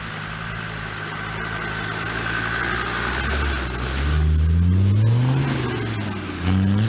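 Land Rover Defender's engine running steadily off-road, with a steady high whine that stops suddenly about halfway. It then revs up twice, rising and falling in pitch: once for about two seconds, and once briefly near the end.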